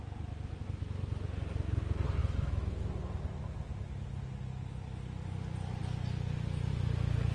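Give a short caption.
Low engine rumble of a motor vehicle passing nearby.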